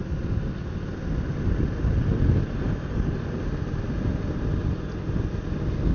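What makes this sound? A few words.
motorcycle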